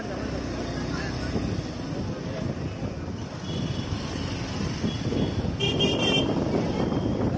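Road traffic running steadily, with a vehicle horn tooting briefly about five and a half seconds in.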